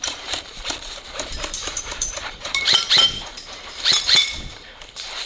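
Airsoft rifle firing in pairs of quick shots, three times in the second half, with faint clicking and rattling before the first pair.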